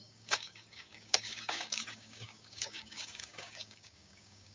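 Dry leaves and undergrowth rustling and crackling in a quick run of short, sharp crackles over about three seconds, over the steady high chirring of insects.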